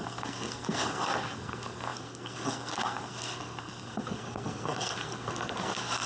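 Soft, irregular rustling and shuffling of nursing Cane Corso puppies shifting about on wood-shaving bedding, with one sharp click about two-thirds of the way through.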